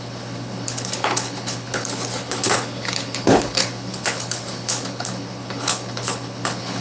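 Small clicks and taps of a soldered steel wire bristle and its clip being handled on a workbench, with one much louder knock about halfway through as the soldering iron is set down on the bench. A faint steady hum runs underneath.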